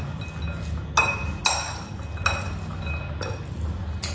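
Metal spoons tossing a moist sprouts-and-paneer salad in a glass mixing bowl: a soft rustle of the salad, with a few sharp ringing clinks as the spoons strike the glass.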